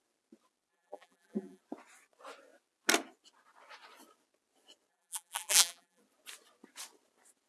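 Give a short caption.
Motorcycle engine crankcase half and small parts being handled on a workbench: scattered light knocks and taps with brief rustles in between.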